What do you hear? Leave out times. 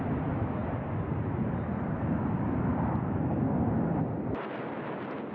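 Loud, steady jet roar of the Blue Angels' F/A-18 Hornets flying over in diamond formation.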